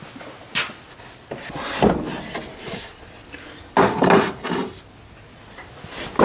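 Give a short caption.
Knocks, thuds and clatter of wood and tools being handled and set down in a small workshop, with rubbing and shuffling between them.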